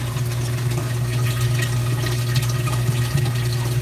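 Water running and trickling through a homemade saltwater aquarium sump and refugium, steady throughout, over a constant low hum.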